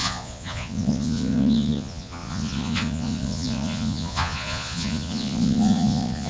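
Spanish fighting cattle lowing faintly, three long low calls in a row, with a few faint ticks between them.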